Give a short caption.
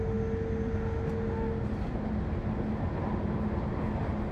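Sotetsu New 7000 series electric train heard from above its VVVF inverter: the inverter and traction-motor whine climbs steadily in pitch as the train gathers speed, over the rumble of wheels on rail.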